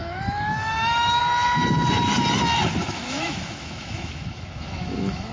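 Fast electric RC boat's brushless 1600KV motor, on a 6S battery with a ZTW 200 A speed control, driving its propeller: a whine that climbs in pitch as the boat speeds up, holds high, then drops off abruptly about two and a half seconds in, with a fainter whine after. Wind buffets the microphone under the loudest part.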